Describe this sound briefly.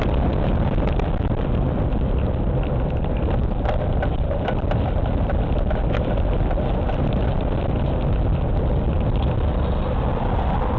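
Heavy, steady wind rumble and rolling noise on a camera microphone while riding a bicycle along an asphalt path, with small rattling clicks throughout.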